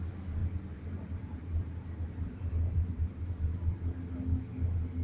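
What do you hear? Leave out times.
Low steady rumble inside a moving cable car cabin.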